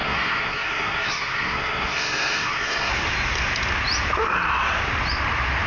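Outdoor lakeside ambience: a steady hiss with small birds chirping briefly three times, and one louder short call or squeak about four and a half seconds in.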